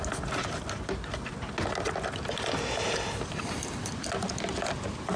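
Scattered clicks and light taps of small plastic dishwasher parts and wire connectors being handled and pushed into place, with one sharper click about three quarters of the way through.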